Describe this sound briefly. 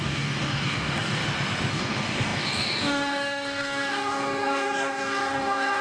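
GE diesel-electric locomotive hauling a passenger train at speed, its engine drone mixed with the rolling noise of the wheels on the rails.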